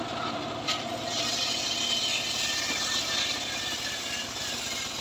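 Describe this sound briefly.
Homemade sliding-table circular saw running steadily and cutting mahogany logs.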